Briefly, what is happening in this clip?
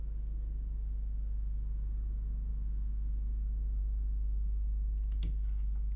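Steady low hum throughout.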